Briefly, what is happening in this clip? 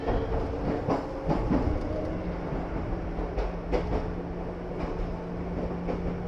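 Former Tokyu electric commuter car pulling away from a station and gathering speed, heard from on board. The rumble grows steadily louder, with a steady motor hum whose tones shift as it speeds up and wheels clacking over rail joints.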